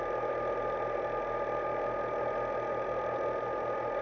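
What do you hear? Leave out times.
Loud, steady electric-motor whine and hum of an RC model submarine running submerged, picked up by its onboard camera.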